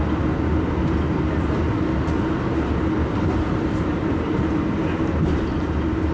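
Irizar ie tram electric bus standing at a stop, giving off a steady hum with a low rumble underneath.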